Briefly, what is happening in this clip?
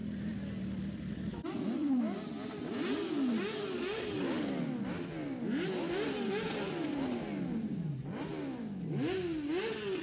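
Motorcycle engines revved with repeated throttle blips, the pitch rising and falling sharply with each one, over a steady idle.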